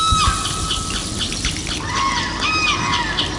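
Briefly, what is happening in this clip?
A flock of birds calling.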